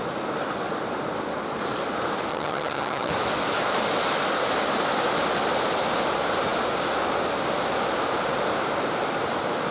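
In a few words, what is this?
surf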